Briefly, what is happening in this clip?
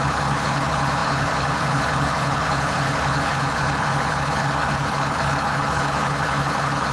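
Detroit Diesel 12V71, a two-stroke V12 marine diesel, running steadily, heard up close in the engine room.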